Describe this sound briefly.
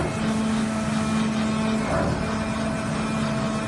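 CNC cloth-cutting machine running.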